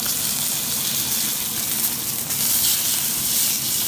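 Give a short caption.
Rump steak sizzling in oil in a hot cast-iron pan: a steady frying hiss dotted with crackles.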